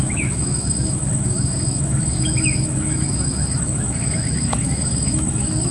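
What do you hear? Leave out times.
Outdoor insect chorus.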